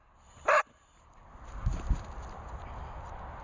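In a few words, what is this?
dog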